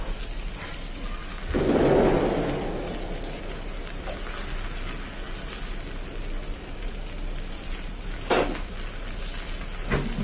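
Aloo paratha frying on a hot flat pan: a steady, faint sizzle with fine crackles, swelling louder for about a second one and a half seconds in. Near the end comes a single sharp click.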